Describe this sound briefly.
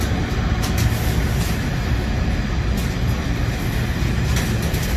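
Class 66 diesel freight locomotive's two-stroke V12 engine drawing away with a train of loaded ballast wagons.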